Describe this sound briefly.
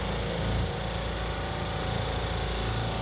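Compact twin-tub portable washing machine running a very loud, unbalanced spin, thrown off balance by a cup and a detergent cap inside.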